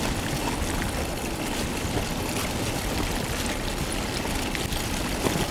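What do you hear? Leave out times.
Steady wash of shallow water over a tidal flat, with a few faint clicks.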